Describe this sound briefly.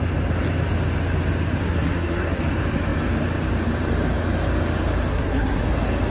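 Scania R 450 tractor unit's 13-litre six-cylinder diesel idling steadily, a constant low hum.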